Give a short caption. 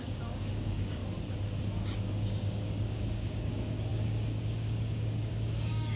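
Diesel engine of a Wright Gemini 2 double-decker bus, heard from inside the lower deck as a steady low drone.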